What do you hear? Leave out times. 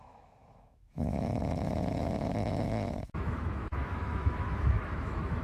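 Cat snoring in its sleep.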